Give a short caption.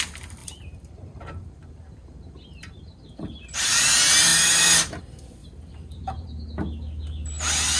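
Cordless drill with a 1/4-inch bit drilling holes through an outboard motor's skeg for skeg-guard bolts. It runs in several short bursts, each spinning up in pitch.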